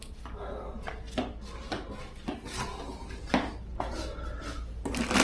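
Hands rummaging through packed accessories in a box: scattered small clicks and taps, then louder rustling and crinkling of plastic packaging near the end.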